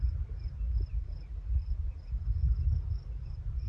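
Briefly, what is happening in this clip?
Crickets chirping.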